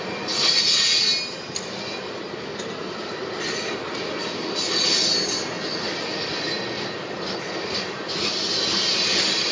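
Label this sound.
freight train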